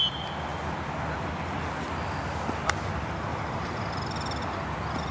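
A short, high whistle blast, a referee's whistle signalling play, followed by steady open-air field noise with a faint click about two and a half seconds in.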